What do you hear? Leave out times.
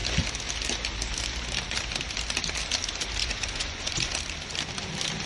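Steady rain falling on garden foliage.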